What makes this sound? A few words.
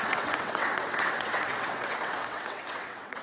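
crowd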